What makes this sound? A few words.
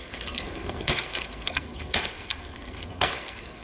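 hatchet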